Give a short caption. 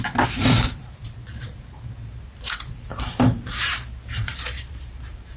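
Small craft scissors cutting a strip of patterned card paper: several short, quiet snips mixed with brief rustles of the paper being handled.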